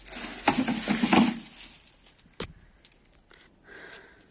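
Rustling handling noise in the first second or so, then a single sharp click, then near quiet.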